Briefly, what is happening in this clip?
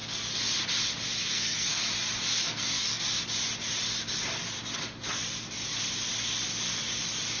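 A cloth rag rubbing and wiping Danish oil into a sanded cherry wood slab.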